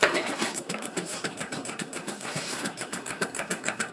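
Homemade cookie-can Stirling engine with a fan blade in place of its flywheel, running on leftover heat after being taken off the flame, with a fast, even ticking of about seven or eight ticks a second. A knock with a short ring comes just after the start.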